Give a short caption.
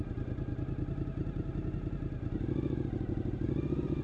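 Suzuki V-Strom 1000's 90-degree V-twin running through an LCI twin-end carbon exhaust.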